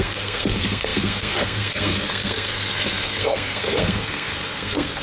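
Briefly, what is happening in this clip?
Octopus and vegetables sizzling in a hot pan.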